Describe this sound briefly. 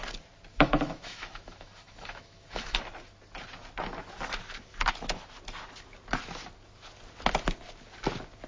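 Handling noises in a small room: a box and loose papers being moved and leafed through, with scattered light knocks and rustles.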